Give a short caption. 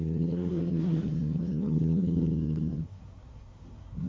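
Husky–Samoyed puppy growling, low and steady, at its own reflection in a mirror.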